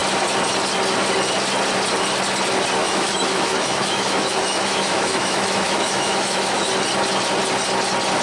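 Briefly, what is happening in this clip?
John Deere 336 small square baler working behind a John Deere 3020 tractor: a steady, loud mechanical clatter of the baler's pickup and drive over the tractor engine's steady hum.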